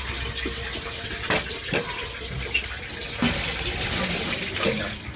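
Two sharp knocks about half a second apart, with a few fainter ones later, over a steady hiss.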